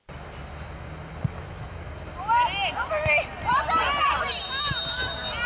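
Game sound from a women's soccer match: a low background of crowd noise, a single sharp thump, then several high voices shouting and calling over one another through the second half, with a brief shrill whistle-like tone near the end.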